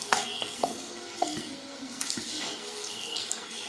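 Wooden spoon stirring saucy macaroni in a karahi: wet, squelching mixing with a few sharp knocks of the spoon against the pan.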